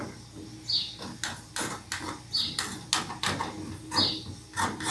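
Metal spoon clicking and scraping against a nonstick frying pan as a tapioca-and-egg crepe sets. A short high chirp repeats about every second and a half to two seconds.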